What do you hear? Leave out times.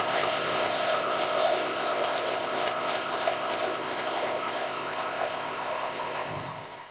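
Stick blender running steadily in a plastic jug of soap mixture.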